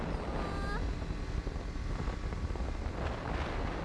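BMW G310GS single-cylinder engine running at cruising speed while riding, under heavy wind noise on the microphone. The steady engine hum sinks beneath the wind rush after about a second.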